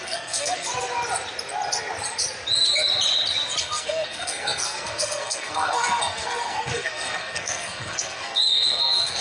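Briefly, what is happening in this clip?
Basketballs bouncing on a hardwood gym floor, with many sharp dribble strokes through the whole stretch, under the indistinct voices of players and spectators, echoing in a large hall.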